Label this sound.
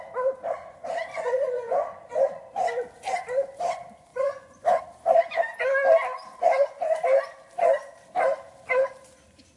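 beagle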